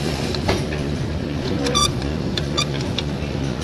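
Steady low rumble of metro-station machinery and trains, with scattered light clicks and one short high beep about two seconds in while the elevator call button is pressed.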